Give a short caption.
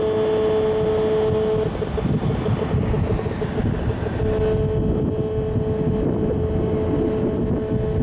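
Audio from the speaker of an EMFields Acoustimeter RF meter, rendering the radio-frequency signals it picks up, here attributed to a nearby cell phone tower.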